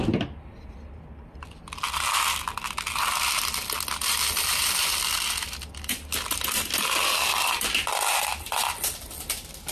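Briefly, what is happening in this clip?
Orbeez water beads poured from a glass bowl into a rubber balloon through its stretched neck: a noisy, rustling hiss in several pours.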